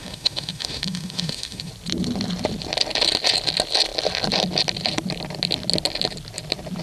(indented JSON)
{
  "title": "Lithuania, Nuodeguliai, ants on the stump",
  "date": "2011-07-29 13:20:00",
  "description": "Old village cemetery, some half rotten birch inn the middle of it. And the anthill at the birch. I placed contact mics and so here are ants walking through on wood and wind playing",
  "latitude": "55.57",
  "longitude": "25.74",
  "timezone": "Europe/Vilnius"
}